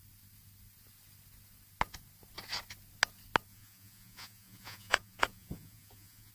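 A run of sharp clicks and short scratches from a dachshund playing with a tennis ball on a hard stair floor against a wooden railing, starting about two seconds in.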